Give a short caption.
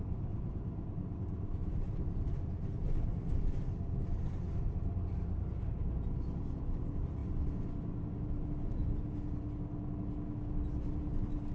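Running sound of a 2010 Isuzu Erga PDG-LV234L2 city bus, heard from inside the cabin with the air conditioning running.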